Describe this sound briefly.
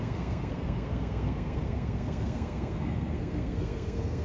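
Steady low rumble of motor traffic with a steady engine hum.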